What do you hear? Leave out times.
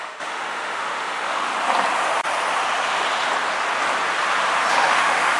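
A train running, heard as a steady rushing noise without a clear engine tone.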